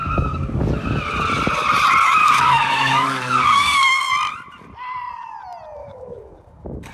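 Car drifting: tires squealing with a wavering high tone over the running engine for about five seconds. Then a tone falls steadily in pitch and fades, and the sound cuts off suddenly near the end.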